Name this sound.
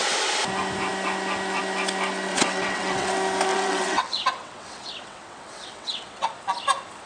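goose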